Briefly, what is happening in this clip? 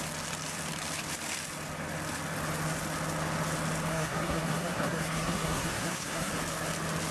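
Skid steer loader's engine running hard with a Seppi Miniforst forestry mulcher working, its rotor shredding bush and wood. A continuous drone over a dense grinding noise.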